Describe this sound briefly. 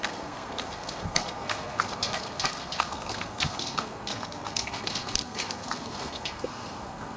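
German Shorthaired Pointer lapping water from a metal bucket: a quick, irregular run of small splashes and slurps.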